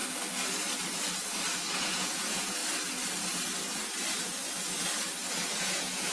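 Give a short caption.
Karcher DE 4002 steam cleaner jetting steam through its hand nozzle and small brush onto bathroom floor tiles, a loud steady hiss, with the steam output turned up.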